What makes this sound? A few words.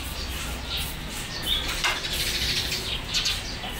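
bird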